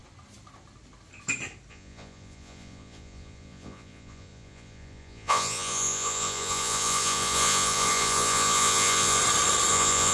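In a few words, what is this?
angle grinder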